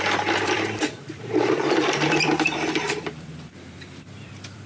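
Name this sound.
handling noise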